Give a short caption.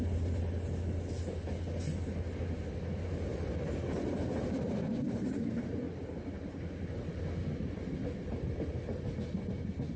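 NJ Transit commuter train with single-level coaches approaching and rolling past the platform: a steady low rumble with wheels clattering over the rails, growing louder as the cars go by.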